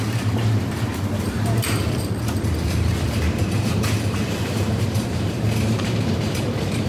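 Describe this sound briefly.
Steady low hum of supermarket room noise from the refrigerated display cases and ventilation.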